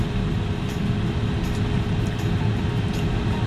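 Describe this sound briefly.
Steady, loud rumbling hiss of a car cabin's background noise, with a constant hum and faint light clicks every so often.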